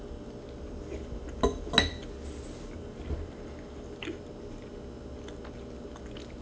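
A metal fork clinks sharply twice on a ceramic bowl a little after one and a half seconds in, with a few fainter clicks later, while someone chews a bite of brownie.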